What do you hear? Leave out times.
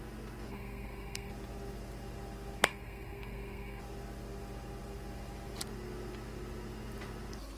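Soft rustles and a few light clicks from a plastic piping bag being squeezed and handled over a metal baking mold, over a steady low room hum.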